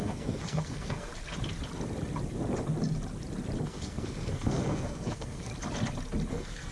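Wind buffeting the microphone over water washing against the hull of a Yamaha 24 sailboat sailing slowly in light wind; an uneven low rushing that swells and eases every second or so.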